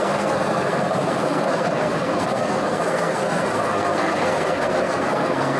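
A motorboat engine idling steadily with an even drone.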